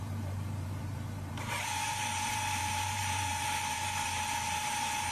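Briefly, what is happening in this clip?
Tape recorder rewinding.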